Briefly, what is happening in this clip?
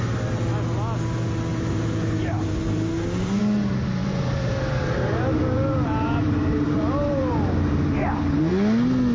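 Old snowmobile engine running under way, heard from on the sled, its pitch rising and falling with the throttle.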